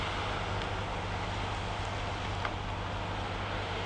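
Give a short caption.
Diesel engine of a Cat 568 shovel logger running steadily under work.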